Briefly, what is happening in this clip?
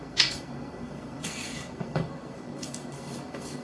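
Measuring spoon and small cup handled on a countertop while ground cumin is measured out.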